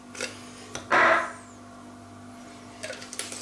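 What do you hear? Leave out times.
Clatter and knocks of small hard objects handled on a tabletop.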